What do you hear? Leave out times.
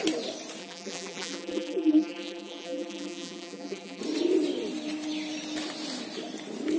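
Domestic pigeons cooing, with wing flaps and sharp clicks among them.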